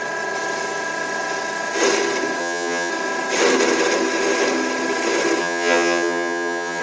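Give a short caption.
Denford Orac CNC lathe running with a steady machine whine as a narrow HSS parting blade cuts cooling fins into a spinning EN16T steel cylinder. A low hum comes and goes several times, and bursts of louder cutting noise come several times.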